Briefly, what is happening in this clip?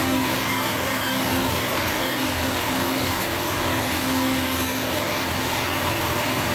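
Small push lawn mower engine running steadily at an even speed, its crankcase lubricated with car wax instead of oil.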